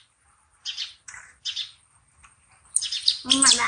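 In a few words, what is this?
monkey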